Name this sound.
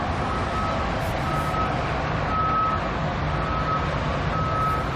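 reversing alarm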